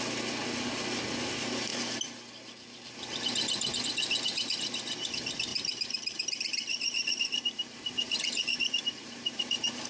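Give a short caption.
Drill press running with a Dremel grinding stone in the chuck, grinding down the top face of a steel solid valve lifter cup to reduce valve lash. A steady motor hum runs throughout.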